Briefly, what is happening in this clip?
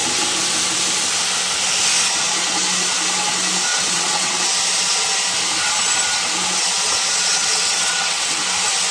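Belt grinder running with a 120-grit belt while a forged steel hatchet head is pressed against it at the contact wheel: a steady hiss of abrasive on steel over the motor's low hum, the grind moving on from 36 grit to a finer finish on the radiuses.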